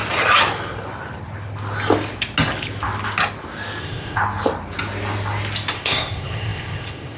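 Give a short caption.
Wooden spoon stirring a simmering sauce in a skillet, with scattered knocks and clinks of cookware.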